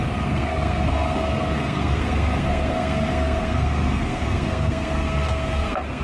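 Truck-mounted concrete boom pump running steadily: a low engine rumble with a steady whine on top. A single sharp knock sounds near the end.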